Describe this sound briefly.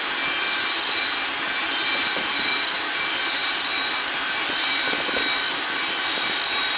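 3D printer printing with continuous helical head motion: its stepper motors whine in a steady, wavering mix of high tones over cooling-fan hiss.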